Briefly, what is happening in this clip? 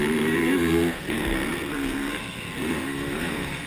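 Yamaha YZ450F four-stroke single-cylinder dirt bike engine being ridden hard on a sandy motocross track, the throttle opened and closed over and over so the pitch keeps rising and falling.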